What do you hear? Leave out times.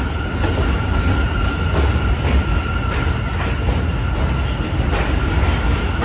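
A New York City Subway J train arriving along an elevated steel line and pulling into the station.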